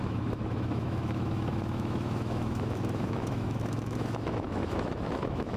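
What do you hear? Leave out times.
Harley-Davidson V-twin motorcycle engine running on the road.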